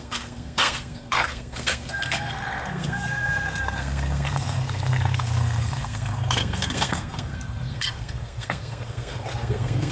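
Metal pots and a pot lid clinking and knocking on a wood-fire grill, a handful of sharp knocks scattered through, over a low steady rumble. A chicken calls briefly in the background about two and a half seconds in.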